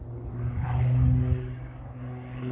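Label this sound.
propeller plane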